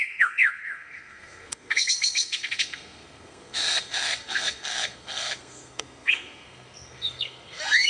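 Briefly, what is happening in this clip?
Male superb lyrebird singing a long, varied medley of mimicked calls.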